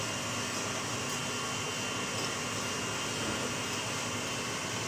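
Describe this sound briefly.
Steady fan-like mechanical hum, with faint scattered ticks of a wire whisk stirring sugar syrup in a metal saucepan.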